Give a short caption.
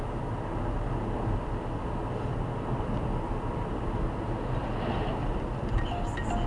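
Road and engine noise inside a car driving at highway speed, a steady low rumble.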